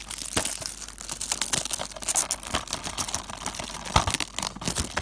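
Plastic shrink wrap being torn and crinkled off a DVD case: a dense, continuous run of sharp crackles and rustles that eases off at the very end.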